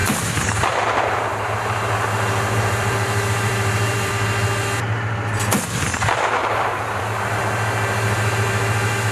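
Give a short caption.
Bradley fighting vehicle's diesel engine running steadily, with single loud shots from the range's 25 mm cannon fire.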